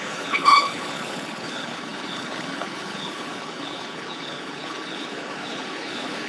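A young macaque gives one short, high squeak about half a second in. Behind it runs a steady outdoor background with a faint high chirp repeating about twice a second.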